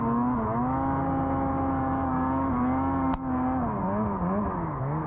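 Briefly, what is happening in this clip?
Ski-Doo Freeride 850 Turbo snowmobile's two-stroke engine working under load in deep snow.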